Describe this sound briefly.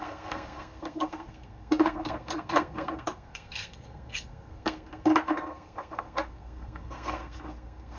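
An old screw-in water heater heating element, crusted with mineral scale, being unscrewed from the tank with an element wrench. Its threads scrape and rasp in repeated bursts with short pauses as the wrench turns, with a few sharp metal clicks.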